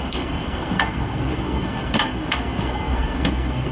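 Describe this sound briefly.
Close-up eating sounds from eating rice and chicken curry by hand.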